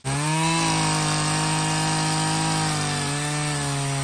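Gas chainsaw running at high revs, cutting into a felled log. It starts abruptly about a quarter second in, and the engine note dips slightly about three seconds in.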